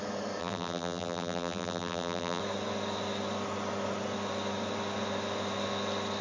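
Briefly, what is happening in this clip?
Milling machine spindle motor running while the tool cuts into an aluminium block.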